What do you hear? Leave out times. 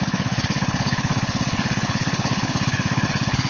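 A small engine running steadily and faintly, with a low, even, rapid pulse.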